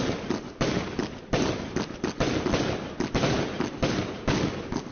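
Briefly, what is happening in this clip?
Sovereign 'Colourful Willows and Crazy Diamonds' 1.3G firework barrage cake firing.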